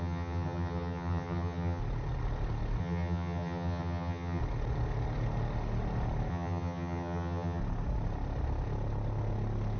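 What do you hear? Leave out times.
Cessna 172 amphibian's piston engine and propeller running at low power as the plane taxis after landing.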